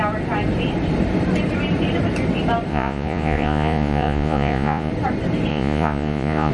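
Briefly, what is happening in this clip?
Cabin noise of a Boeing 777 on its landing rollout: a loud, steady rumble of the GE90 engines and the wheels on the runway.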